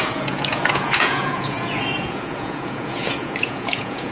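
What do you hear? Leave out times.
Steel kitchenware clinking a few times as blended watermelon is poured into a stainless steel mesh strainer over a bowl.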